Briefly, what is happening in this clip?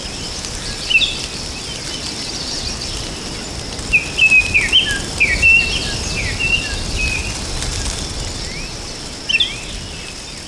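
Small woodland birds calling in short, quick chirps that come in scattered clusters, over a faint steady high hiss.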